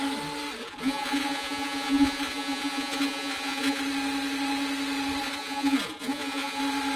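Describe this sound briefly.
Small electric gear motors in a model battleship's turret drive whining steadily.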